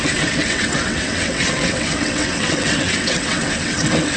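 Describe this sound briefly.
Tap water running steadily into a sink while sweet potatoes are scrubbed under it, with faint irregular scrubbing strokes.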